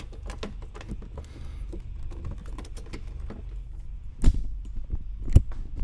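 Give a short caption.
Plastic and metal parts of a Ford Escape Hybrid battery pack being handled: a dense run of clicks and clatter with several louder knocks.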